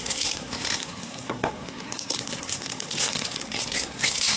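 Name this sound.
shrink-wrap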